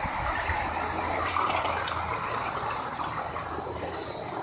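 LEGO train powered by two 9V LEGO motors running along its track: a steady whirring, hissing rush of motor and wheels, with a low hum in the first half, easing off midway and swelling again near the end.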